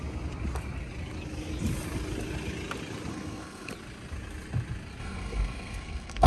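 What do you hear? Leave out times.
A Lexus sedan's driver door.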